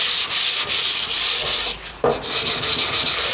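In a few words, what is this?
sanding block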